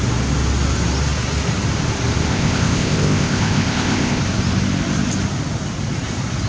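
Steady rushing outdoor background noise with an uneven low rumble, strongest from about half a second in to past the middle.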